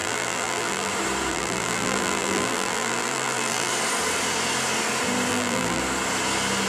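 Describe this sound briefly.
Wood lathe spinning a small spindle blank while a hand-held turning tool cuts it, a steady hiss of cutting and machine noise.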